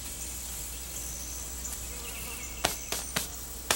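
Insects chirping in a steady high-pitched trill over a low steady hum. In the last second or so, four sharp clicks cut in, louder than the insects.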